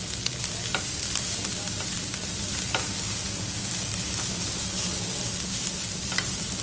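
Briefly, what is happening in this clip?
Grated carrot, capsicum and French beans sizzling in butter in a non-stick frying pan, softening as they fry, stirred with a silicone spatula that taps and scrapes against the pan now and then.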